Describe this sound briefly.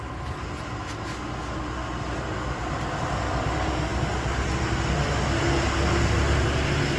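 A large motor vehicle passing close by.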